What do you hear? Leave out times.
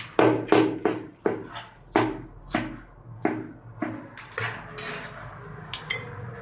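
Chinese cleaver chopping a green pepper on a plastic cutting board.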